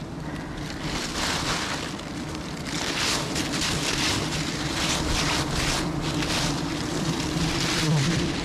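A swarm of honeybees humming steadily around a freshly cut wild nest, over repeated rustling and crinkling of a plastic bag as the comb is handled and bagged.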